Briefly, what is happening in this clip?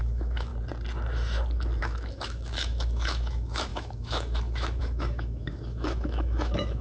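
Close-miked chewing and biting of a person eating egg biryani by hand, many small mouth clicks and crunches, with fingers working the rice on a glass plate. A steady low hum runs underneath.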